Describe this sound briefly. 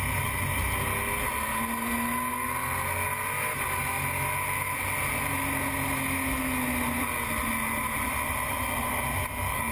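Motorcycle engine heard onboard at racing pace, its pitch rising and falling again and again as it revs up and shifts through the gears, under a steady rush of wind on the microphone.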